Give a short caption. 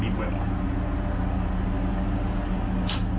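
Lifeboat's inboard diesel engine running steadily, heard from inside the enclosed cabin.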